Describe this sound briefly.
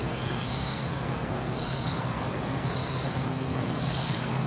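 Insects trilling steadily and high-pitched.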